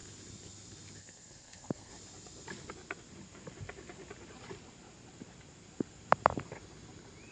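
Lavender Ameraucana chickens scratching and pecking in dry forest leaf litter: faint, scattered rustles and ticks, with a sharper quick cluster of clicks about six seconds in.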